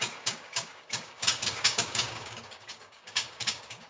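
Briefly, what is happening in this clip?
Bench-mounted air-cooled Volkswagen flat-four engine running rough.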